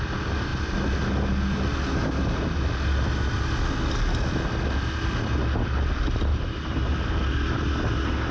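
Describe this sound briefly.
Motorbike riding along a road: a steady engine drone under wind rushing over the camera's microphone.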